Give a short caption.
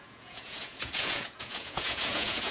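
Fast, steady scraping strokes of a hand abrasive tool shaving down a Styrofoam block.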